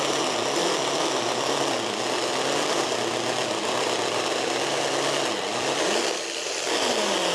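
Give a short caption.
Mollar MLR-CID20500-U cordless impact drill boring into K300 concrete with a 20 mm masonry bit, its hammer action rattling over the motor's whine.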